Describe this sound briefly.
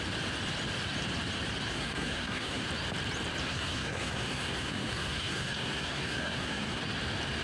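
A steady hiss of background noise.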